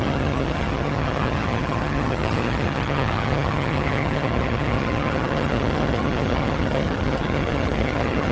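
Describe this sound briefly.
Fire engines' diesel engines running steadily.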